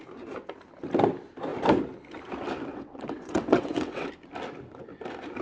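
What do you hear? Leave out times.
Clear plastic blister packaging and plastic wrap being handled and turned over, crinkling with irregular sharp clicks and taps.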